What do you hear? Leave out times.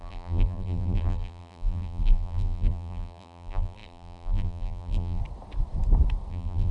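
Wind buffeting the microphone of a head-mounted camera high in the open air.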